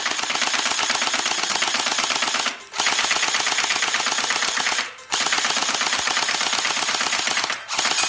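RX AKM47 gel blaster firing full auto: a fast, even rattle of shots with the bolt cycling. It comes in four long bursts, broken by brief pauses about 3, 5½ and 7.5 seconds in.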